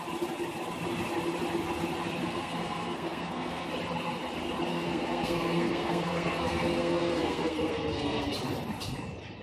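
Automatic toilet paper rewinding line running: a steady mechanical hum and rattle carrying several steady tones. Near the end the tones sag slightly in pitch and the level drops a little.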